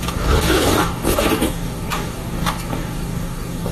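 A person slurping a sip of tea from a small teacup: a noisy slurp of about a second, starting half a second in, then a few faint clicks.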